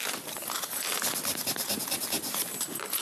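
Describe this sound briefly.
Clear vinyl transfer tape crinkling and peeling away from adhesive vinyl letters on a wooden slat board, in irregular crackly rustles, with hands pressing the letters down between pulls because the vinyl is reluctant to stay stuck to the wood.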